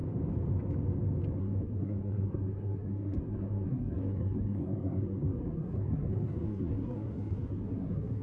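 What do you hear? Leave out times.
Car interior road noise: a steady low rumble of tyres and engine while driving on a paved road, the engine note shifting now and then.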